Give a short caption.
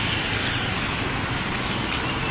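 Road traffic: a steady low rumble of passing cars.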